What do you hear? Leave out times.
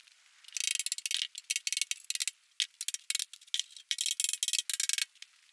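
Gas cutting torch work on the plow's steel frame.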